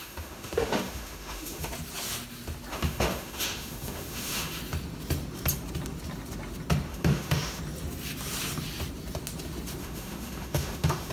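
Hands pressing pizza dough flat on a floured wooden countertop: faint, irregular soft pats and taps of palms and fingers on the dough and wood.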